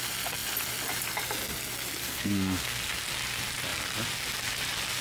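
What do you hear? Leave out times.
Pork belly and vegetables sizzling steadily on a large flat iron griddle.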